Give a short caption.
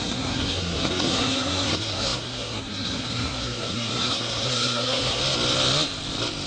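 Off-road motorcycle engine heard from the rider's own bike, revving up and down as it rides.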